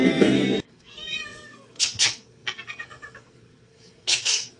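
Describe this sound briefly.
A domestic cat meowing several times, drawn-out calls that rise and fall in pitch.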